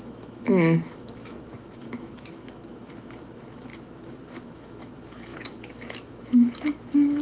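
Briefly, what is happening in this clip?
Close-up chewing of a mouthful of avocado cheeseburger on toast, with soft wet mouth clicks.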